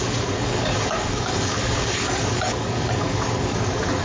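A wooden spoon stirs okra and other vegetables in a stainless steel sauté pan, with scattered scrapes and taps of the spoon against the pan over a steady light sizzle of the olive oil on the gas burner.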